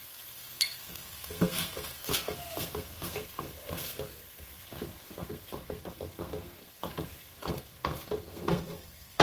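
A silicone spatula stirring and scraping thick tomato sauce around a nonstick frying pan, in many irregular strokes over a faint sizzle from the cooking sauce, with one sharp knock near the end.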